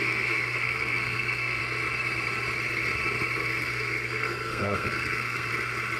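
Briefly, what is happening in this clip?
Eureka Mignon Zero electric coffee grinder grinding an 18 g dose of espresso beans.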